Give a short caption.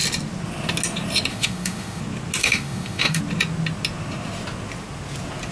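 Lock pick and tension wrench working the pins of a six-pin challenge lock cylinder: irregular small metallic clicks and crunching scrapes as the pins are lifted.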